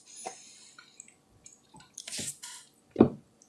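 Soft, wet chewing of a mouthful of burger, in irregular smacks and squishes. There is a louder single thump about three seconds in.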